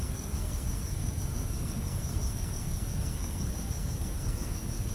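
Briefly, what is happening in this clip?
Crickets trilling steadily in a high, rapidly pulsing tone over a low steady rumble.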